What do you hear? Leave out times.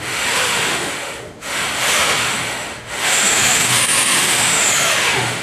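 Cordless drill spinning a drum-type drain-cleaning spring cable inside a clogged floor drain, run in four bursts with the motor's high whine rising and falling and the cable rubbing in the pipe.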